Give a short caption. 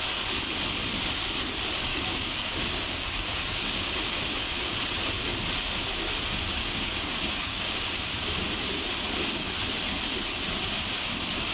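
Heavy rain on a car being driven on a highway: a steady, even hiss of rain with road and vehicle noise underneath.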